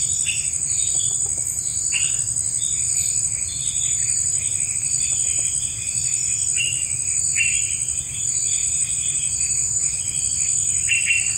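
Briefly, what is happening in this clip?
Steady high-pitched drone of insects, with short bird chirps scattered through it.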